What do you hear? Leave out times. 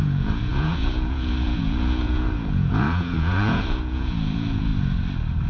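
Yamaha YZ250F four-stroke single-cylinder motocross engine heard from on board, revving up and dropping back over and over as the rider opens and closes the throttle and shifts through the gears around the track.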